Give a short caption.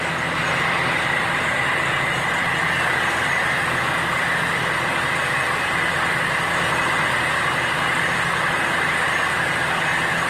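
Truck-mounted borewell drilling rig running steadily and loudly while drilling, with the hiss of compressed air flushing water and rock cuttings out of the borehole mixed into the engine noise.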